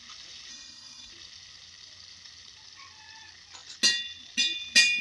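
Turmeric-coated fish pieces sizzling in hot oil in a kadai, a steady hiss. About four seconds in, the metal spatula strikes and scrapes the pan four times in quick succession, each knock ringing.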